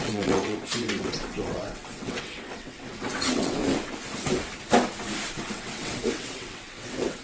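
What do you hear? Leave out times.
Low voices talking while a packed stand-up paddleboard backpack is handled and its straps worked.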